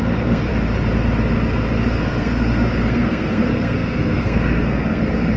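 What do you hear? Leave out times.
JCB 3DX backhoe loader's diesel engine running steadily under digging load as the backhoe arm works, with a few short knocks scattered through.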